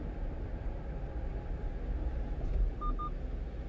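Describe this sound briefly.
Steady road and engine drone heard inside the cab of a 1-ton truck cruising on an expressway.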